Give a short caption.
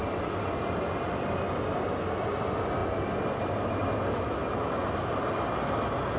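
Class 223 (Siemens ER20 "Hercules") diesel locomotive's engine running steadily: a continuous loud, deep drone, with faint high whining tones over it.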